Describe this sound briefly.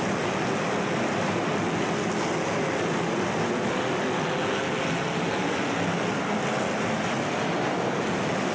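Several demolition derby cars' engines running and revving hard, their pitch rising and falling over a dense, steady wash of noise that echoes in an indoor arena.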